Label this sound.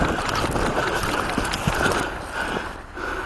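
footsteps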